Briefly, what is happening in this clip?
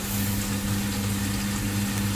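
LG front-loading washing machine coming out of an 800 rpm spin.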